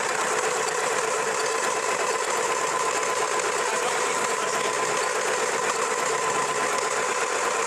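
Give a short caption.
Large diesel engine, freshly started and running loud and steady on a bare stand with no exhaust pipe fitted to its turbocharger.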